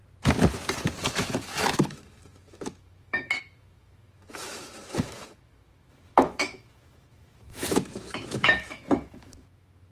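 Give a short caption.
Glass bottles clinking and knocking against one another in about six separate bursts with silence between them, some clinks ringing briefly.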